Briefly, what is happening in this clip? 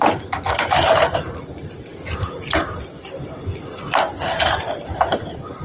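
Water-soaked lumps of Nakumatt clay handled by fingers in a bowl of water: sharp clicks as the chunks knock together.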